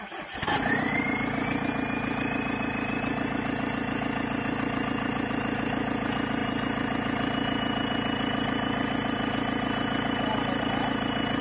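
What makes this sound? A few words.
diesel engine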